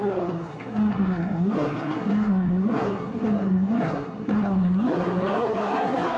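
A sports car's engine revving. The note drops as it comes off the throttle, then gives four short blips about a second apart, and near the end the revs climb and hold.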